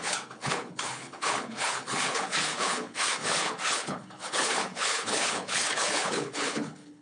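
Hand saw crosscutting through the end of a thick glued-up wooden benchtop: steady back-and-forth rasping strokes at about two a second, which stop near the end.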